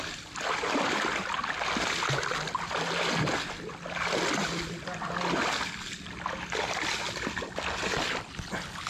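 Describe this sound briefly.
Repeated splashing in shallow lake water from a hooked snakehead fish thrashing at the surface and an angler wading after it.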